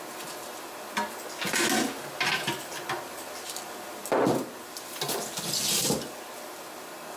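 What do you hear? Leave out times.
Hard plastic water-filter parts being handled on a table: scattered clicks and knocks as a clip bracket is fitted to the filter's mounting plate, with brief rustles.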